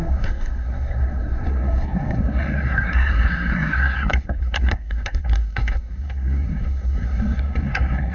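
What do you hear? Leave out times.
Bicycle riding over tarmac heard through a handlebar-mounted camera: a loud, steady low rumble of wind and road vibration, with frequent clicks and rattles from bumps in the road surface.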